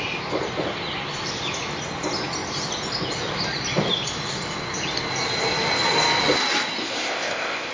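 Battery-powered Playmobil toy train running along its plastic track with a steady low rumble, while birds chirp over it.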